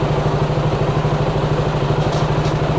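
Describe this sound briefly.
KTM Duke 200's single-cylinder engine idling steadily while the bike stands still.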